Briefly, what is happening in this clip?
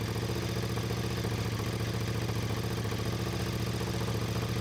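KTM 1290 Super Duke R's 1301 cc V-twin idling steadily through an Akrapovic Evo exhaust with the baffle fitted.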